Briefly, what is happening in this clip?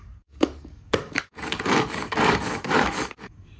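Pull-string manual food chopper chopping carrot: a series of short cord pulls, each a brief whirr of the blades spinning in the plastic bowl.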